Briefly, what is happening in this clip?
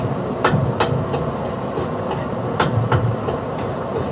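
Kitchen clatter: a handful of sharp knocks and clinks of cookware and utensils, some in quick pairs, over a steady low hiss.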